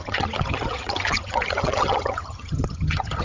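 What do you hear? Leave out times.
Kayak paddle strokes in the water.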